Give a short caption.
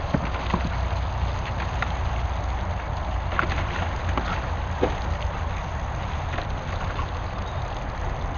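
Water spraying with a steady hiss over a low rumble, with a few faint short clicks.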